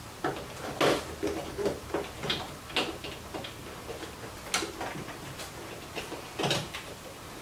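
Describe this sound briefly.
Irregular light clicks and knocks from hands fitting small plastic clips onto a convertible soft-top frame.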